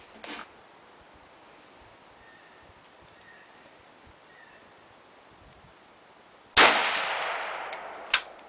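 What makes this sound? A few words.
rifle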